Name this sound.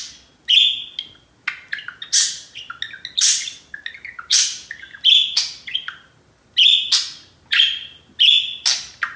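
budgerigar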